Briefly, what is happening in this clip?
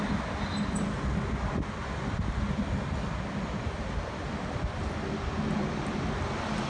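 City street traffic, a steady noise of cars and buses.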